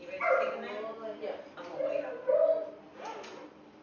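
A beagle whining and yipping in several short, pitched calls.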